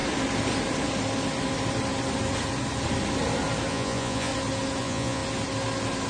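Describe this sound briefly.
Steady industrial machine noise from a 1,300-ton injection molding machine and its takeout robot at work: an even hiss under a low hum and a few faint steady tones, with an occasional sharp click.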